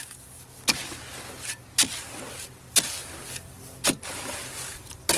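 A shovel mixing wet concrete in a plastic wheelbarrow: the blade scrapes through the mix and knocks sharply against the tub about once a second, four times. A steady low hum runs underneath.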